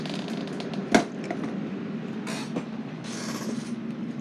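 Handling noise from objects being moved about: one sharp knock about a second in, then two short bursts of rustling, over a steady low hum.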